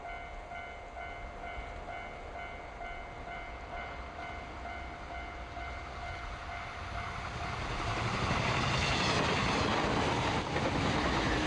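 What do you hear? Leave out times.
Japanese level-crossing warning bell ringing steadily as an express train approaches.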